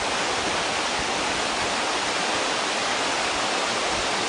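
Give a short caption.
Waterfall pouring into a rock pool: a steady, unbroken rush of falling water.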